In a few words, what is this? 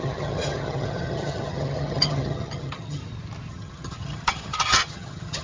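pot lid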